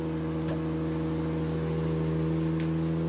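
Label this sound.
car engine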